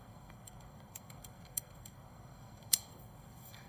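Buttons being pressed on a TI-84 graphing calculator: a string of light, separate clicks, with one sharper click about three seconds in, over a low steady room hum.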